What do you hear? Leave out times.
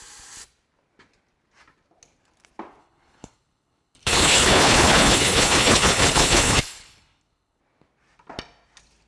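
An aerosol cleaner sprayed in a short hiss into a head-stud hole of a Ferguson TEA20 engine block.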